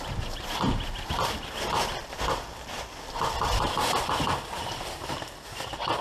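Airsoft guns firing: single shots about half a second apart, then a rapid burst of about eight shots starting about three seconds in, and a few more shots near the end.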